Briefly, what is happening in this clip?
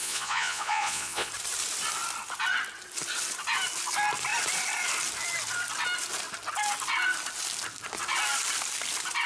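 Chickens clucking, mixed with the rustle and crackle of dry peanut plants being pulled up by hand and heaped.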